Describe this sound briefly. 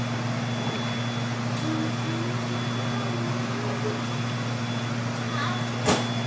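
Steady hum inside a moving light rail car.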